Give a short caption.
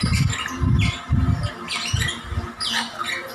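Handling noise from an electric kettle's power base and cord being unwound.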